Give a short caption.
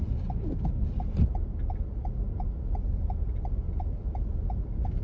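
Car driving slowly over a snow-covered road, heard from inside the cabin: a steady low rumble of tyres and engine, with a regular light ticking throughout and a few sharper knocks.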